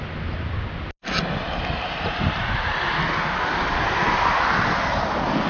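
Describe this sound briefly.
Wind rumbling on the microphone.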